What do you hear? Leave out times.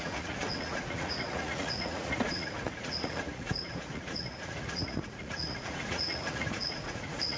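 S&DJR 7F 2-8-0 steam locomotive 53808 running downhill, heard from its footplate: a steady rumble and clatter of wheels and motion.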